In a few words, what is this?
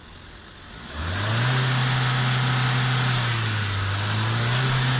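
car engine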